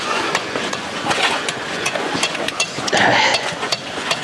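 Building-site work on concrete-block walls: many sharp, irregular taps and knocks of masons' tools on blocks, with a louder brief noise about three seconds in.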